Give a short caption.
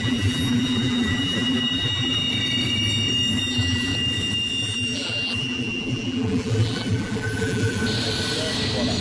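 Double-stack intermodal freight cars rolling steadily past, their steel wheels rumbling on the rails.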